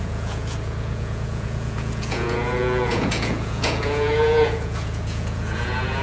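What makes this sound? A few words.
calf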